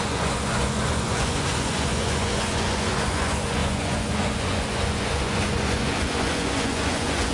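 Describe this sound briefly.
Sternwheel paddleboat under way: the stern paddle wheel churning and splashing through the water over a steady low machinery hum, running evenly without a break.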